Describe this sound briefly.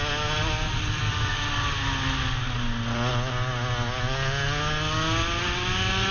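Racing kart's two-stroke engine heard onboard at full racing pace.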